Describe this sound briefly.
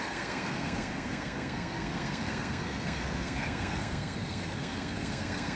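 Freight train cars rolling past at speed, a loud, steady rumble and rattle of steel wheels on the rails.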